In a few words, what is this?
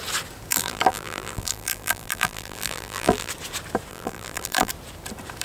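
saw and knife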